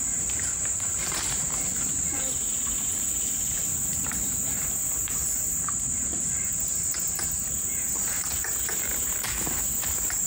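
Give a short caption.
Steady high-pitched drone of insects, with a few faint, scattered hoof steps of a walking horse on a dirt trail.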